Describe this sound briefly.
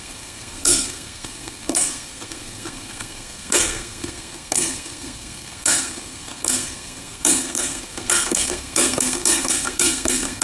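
Hard plastic clicking from a hand-worked LEGO Technic 90° stepper mechanism as its lever is pushed back and forth and the mechanism steps. Sharp clicks come singly and in quick runs of several.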